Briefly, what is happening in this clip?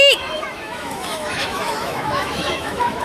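A crowd of children chattering and calling, many voices overlapping.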